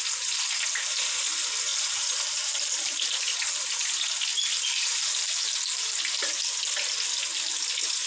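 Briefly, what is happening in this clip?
Spice-marinated fish pieces shallow-frying in hot oil in a non-stick wok: a steady sizzling hiss with scattered crackles and spits, and a few sharp clicks of metal tongs as more pieces go in.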